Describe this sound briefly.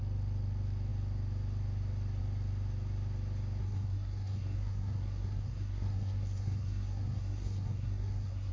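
The fuel trailer's pull-start engine running steadily at a constant speed, giving an even low hum. A few faint light clicks are heard over it.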